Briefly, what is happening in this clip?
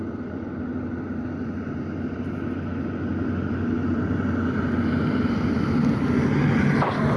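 An engine drawing closer.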